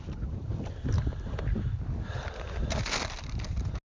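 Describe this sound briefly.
Wind buffeting the microphone, with rustling and knocks from gear being handled in dry grass.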